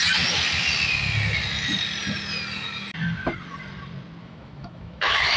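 Handheld circular saw ripping through a board, then released: its whine falls in pitch and fades as the blade spins down over a few seconds. After a click and a quiet stretch, the saw is running at full speed again, starting abruptly near the end.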